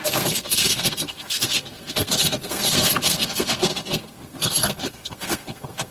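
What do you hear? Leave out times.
Steel bar clamps being laid across and fitted to a glued pine bed headboard on a concrete floor: irregular metal clanks, knocks and scraping as the clamps are positioned and tightened.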